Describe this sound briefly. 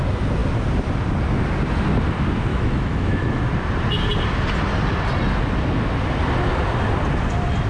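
Steady, loud road and traffic noise heard while moving along a busy street full of motorbikes and cars, with a rumble underneath. A few brief horn beeps come late on.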